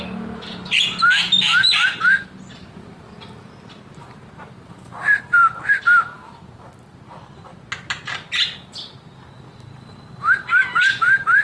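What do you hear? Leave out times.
Caged songbird singing in short bursts of quick, rising chirps with pauses between phrases; its voice is hoarse, which the owner puts down to the early morning.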